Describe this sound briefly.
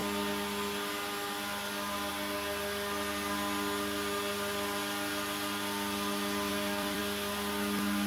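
Corrugated cardboard production line (corrugator) machinery running: a steady, loud mechanical drone made of several held tones.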